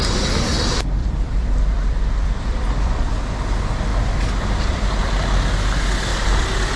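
Low, steady rumble of city street traffic. About a second in, the sound changes abruptly and the higher hiss drops away.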